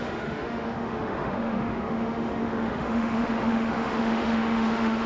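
Highway traffic: a vehicle coming along the road, its engine and tyre noise growing slowly louder, with a steady hum setting in about one and a half seconds in.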